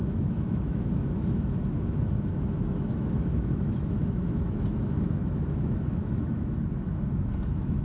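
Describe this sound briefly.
Airbus A330-300 heard from the cabin during its landing rollout: a loud, steady rumble of engines and wheels on the runway as the airliner slows.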